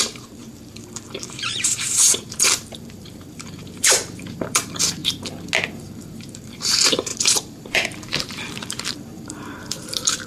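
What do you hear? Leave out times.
Mouth sounds of eating crab from a seafood boil: slurping and sucking juice and meat from the shells, with wet chewing and crunching in irregular bursts. A few short falling vocal sounds come in between.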